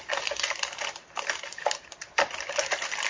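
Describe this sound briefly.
Small plastic alcohol ink dropper bottles clicking and rattling against each other as a gloved hand rummages through a box of them, in quick irregular taps.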